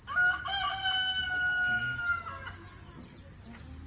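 A rooster crowing once: a single call of about two seconds, held level in the middle.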